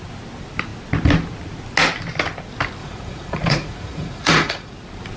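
Plastic clips of an Acer Aspire One Cloudbook 11's LCD bezel snapping loose as a metal pry tool works along its edge: a string of about seven sharp clicks, the loudest about one and a half seconds in and again near the end.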